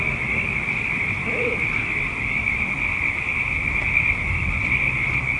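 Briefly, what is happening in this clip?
A large chorus of frogs calling all at once, a steady high-pitched unbroken trill from frogs that have come up out of the mud after heavy rain. A low rumble runs underneath.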